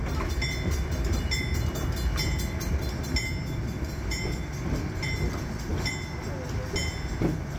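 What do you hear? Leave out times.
Locomotive horn blowing a grade-crossing signal.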